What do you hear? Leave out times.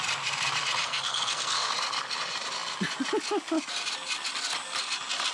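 Gold-plated 0 Series Shinkansen Plarail toy train running at low speed on plastic track: its battery motor car's gearing and wheels make a dense, steady rattle of fine clicks.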